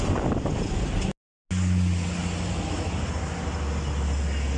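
Rumble of engine and road noise from inside a moving bus, which cuts off abruptly about a second in; after a brief gap, steady roadside traffic noise with a low engine hum.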